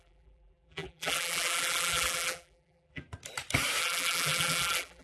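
Black & Decker cordless drill with a Torx bit running in reverse to back out the screws holding a random orbit sander's hook-and-loop pad. It runs twice, about a second and a half each time, with a whine that rises slightly at each start and a few light clicks between the runs.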